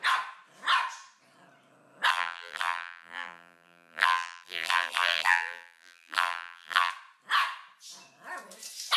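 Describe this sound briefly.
Small dogs barking fast and sharply at a toy helicopter.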